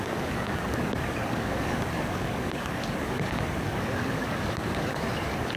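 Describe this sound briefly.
Light rain falling.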